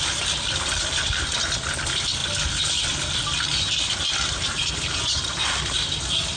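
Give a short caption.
Outdoor ambience: dense fine ticking and clicking over a steady high tone, with a low rumble that comes and goes.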